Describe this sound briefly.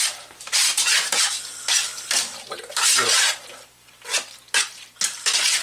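A spoon stirring macaroni and cheese sauce in a metal baking pan, scraping and clinking against the pan in quick, irregular strokes.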